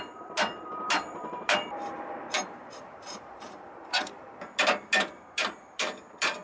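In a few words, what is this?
hammer on metal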